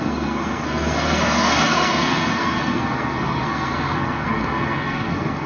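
Diesel engines of Volvo demolition excavators running steadily. About a second in, a louder rushing swell rises and fades over about two seconds.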